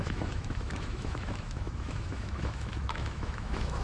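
Footsteps on pavement and the handling noise of a camera carried while walking, over a steady low rumble, with one short high squeak about three seconds in.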